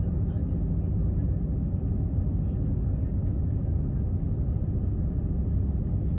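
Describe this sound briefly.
Airbus A319 cabin noise during the landing roll: a loud, steady low rumble of the engines and the wheels on the runway, heard from a window seat beside the engine.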